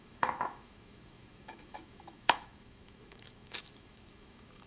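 Eggs being cracked on a ceramic bowl: a few sharp taps and cracks of shell, the loudest about two and a half seconds in.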